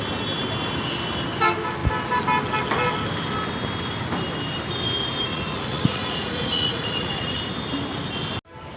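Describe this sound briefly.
Town traffic noise.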